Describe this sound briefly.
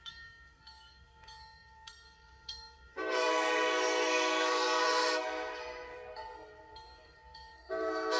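Diesel locomotive air horn sounding the grade-crossing signal, long, long, short, long.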